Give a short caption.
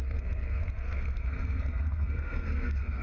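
Mountain bike ridden over dirt singletrack and brick paving, heard from a camera mounted by the rear wheel. There is a constant heavy low rumble of wind and vibration, with tyre noise and frequent small rattles and knocks as the bike goes over bumps.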